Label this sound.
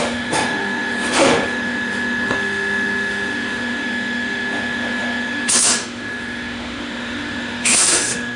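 welder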